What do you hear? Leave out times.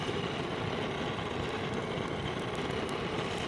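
Butane gas-canister torch burning with a steady hissing roar, its flame held against wet firewood that will not catch.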